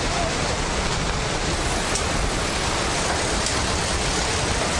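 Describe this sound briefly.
Steady rushing road and wind noise from passing traffic.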